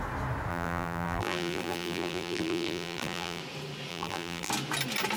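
Metal parts of a dismantled washing machine being handled: scattered clinks and knocks, with one sharp clank a little past the middle and a quick run of clatter near the end.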